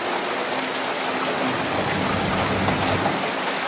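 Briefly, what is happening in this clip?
Steady rain falling, an even patter of drops.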